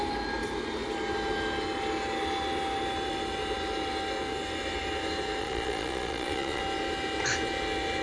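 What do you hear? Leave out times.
Steady jet-airliner cabin noise, the engine sound as heard from inside the plane.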